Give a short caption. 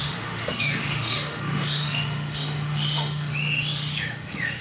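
Small birds chirping busily: many short chirps and quick falling calls overlapping one another, over a steady low hum.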